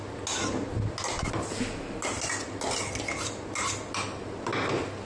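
Steel spoon clinking and scraping against a steel mixer-grinder jar and bowl while scooping out thick ground pumpkin paste, a series of irregular sharp clinks.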